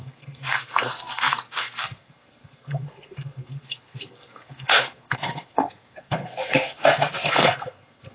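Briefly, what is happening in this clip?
Hands handling a clear plastic bag holding a hockey puck and opening a small cardboard puck box: irregular crinkling, rustling and small clicks, coming and going in short bursts.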